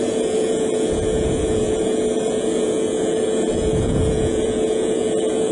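Hobby spray booth's extractor fan running with a steady hum, holding one constant tone. The sound swells briefly about three and a half seconds in.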